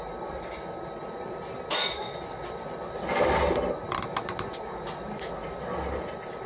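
Distant aerial fireworks going off: a sharp pop about a third of the way in, then a louder deep boom a little past halfway, followed at once by a quick run of crackles.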